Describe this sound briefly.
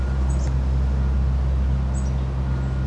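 Small creek running over shallow riffles, under a steady low rumble.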